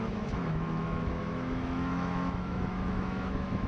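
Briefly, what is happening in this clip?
Race car engine heard from inside the stripped cockpit, running hard at high revs.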